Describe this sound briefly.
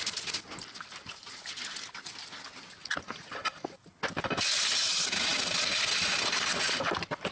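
Stainless steel scouring pad scrubbed back and forth over a wet metal sign in a plastic tray.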